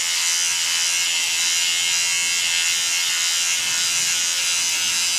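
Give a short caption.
Boteng Kemei electric shaver running steadily while pressed to the upper lip, cutting mustache hair.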